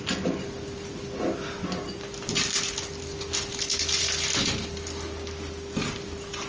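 Biting into and chewing a cheese-topped meat pie: the flaky pastry crust crunches and crackles in a run of crisp bursts about two and a half seconds in, with smaller crackles before and after. A faint steady hum lies underneath.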